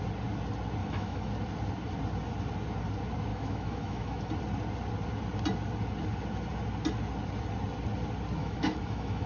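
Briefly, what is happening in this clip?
A metal spatula scraping and tapping now and then in a cast-iron frying pan as a chapati is turned, a dozen or so short clicks, over a steady low hum.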